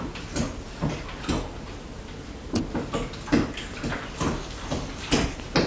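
A kitten licking and grooming itself close to the microphone: soft, wet tongue strokes at about two a second, uneven in strength.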